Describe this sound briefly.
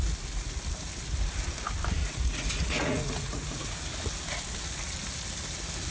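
Chicken wings sizzling on the grate of a charcoal kettle grill next to a basket of glowing coals: a steady hiss.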